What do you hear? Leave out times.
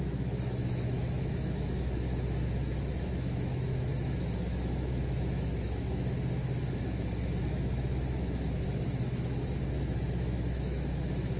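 A light aircraft's engine and propeller running at a steady, unchanging drone, heard loud from inside the cabin in flight.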